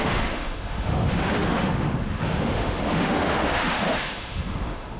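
Small sea waves washing onto the shore, the rush swelling and ebbing about every one and a half seconds, with wind on the microphone, fading out near the end.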